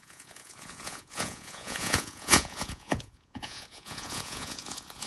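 Paper tape and packaging being peeled and torn off a mailing box, a slow irregular run of rustling and tearing, with the loudest tear about two seconds in.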